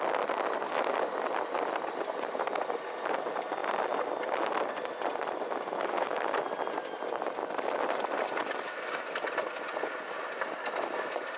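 Electric go-kart in motion on pavement: tyre and road noise with a constant patter of chassis and body rattles. No engine note is heard, since the electric motor and belt drive run almost silently.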